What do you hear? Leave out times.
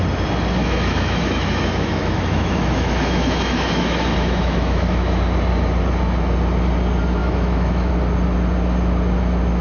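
Caltrain bi-level passenger cars rolling past close by as the train pulls out, the wheels running over the rails with clatter and a steady low hum underneath.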